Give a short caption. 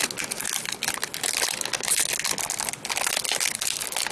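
Foil Yu-Gi-Oh booster pack wrapper being torn open by hand, crinkling and crackling in a dense run of quick crackles.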